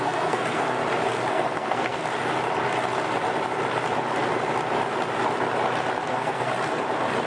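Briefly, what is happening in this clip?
50-litre bowl cutter running at high speed, its knives and rotating bowl chopping meat batter into a fine emulsion for frankfurters: a steady, dense mechanical whir.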